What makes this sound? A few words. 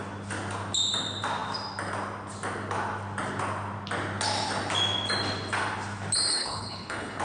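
table tennis ball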